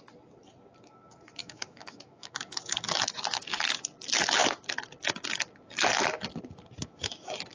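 Plastic wrapper of a baseball card pack being torn open and crinkled: a run of crackly rustles starting about one and a half seconds in, loudest around the middle, fading out near the end.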